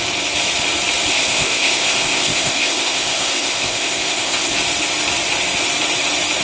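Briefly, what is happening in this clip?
Large vertical band saw of a sawmill running steadily, an even, continuous machine noise with no pauses.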